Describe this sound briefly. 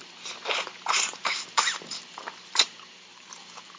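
A person biting and chewing Jollibee Chickenjoy crispy fried chicken, heard close up: irregular crackly crunches of the breaded skin between quieter chewing.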